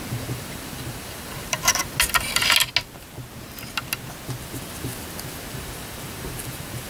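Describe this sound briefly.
Resistance soldering on a copper-clad strip joint: two short hissing bursts.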